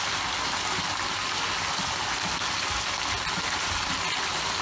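Minced meat in a tomato and pepper sauce sizzling steadily in a frying pan, with scattered small pops, as a splash of water just added cooks off.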